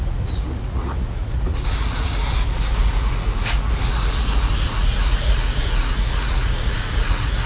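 Pressure washer spraying water onto a rug: a steady low hum from the machine, with the hiss of the spray starting about two seconds in and running on evenly.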